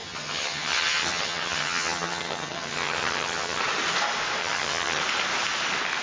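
Ice hockey play: skate blades scraping and carving the ice in a continuous hiss, with scattered short clicks from sticks and puck.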